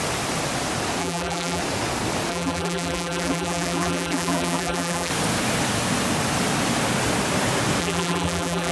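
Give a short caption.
Mountain stream rushing over rocks in small cascades.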